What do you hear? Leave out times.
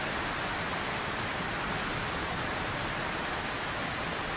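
Steady rain falling.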